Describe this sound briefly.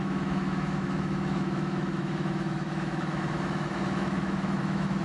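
Diesel shunting locomotive 'Helen' running steadily with a low, even engine hum as it approaches slowly.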